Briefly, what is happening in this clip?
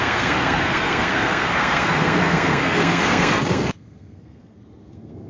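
Heavy rain and gusting wind in a storm downpour.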